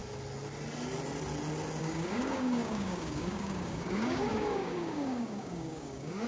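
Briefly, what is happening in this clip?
Ski-Doo 850 E-TEC two-stroke twin snowmobile engine running stationary and being revved again and again, each rev rising in pitch and falling back toward idle.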